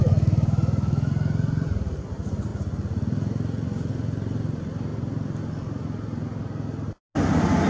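Small engine, like a motorcycle's, running steadily with a pulsing low hum. It drops in level about two seconds in and cuts out briefly near the end, then comes back louder.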